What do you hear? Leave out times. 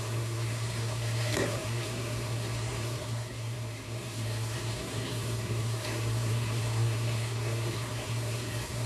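Metal spoon stirring and scraping in an aluminium pot, knocking against its sides, while onions and tomatoes sizzle in oil.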